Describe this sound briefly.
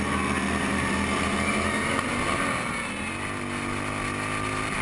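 Cruiser motorcycle engines pulling away.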